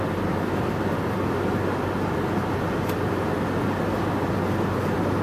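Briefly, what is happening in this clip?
Steady road and engine noise heard inside a car cruising at freeway speed: an even rush of tyre and wind noise over a low, constant hum.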